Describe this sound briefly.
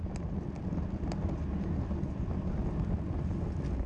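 Wind rushing over the microphone while riding a road bike at speed.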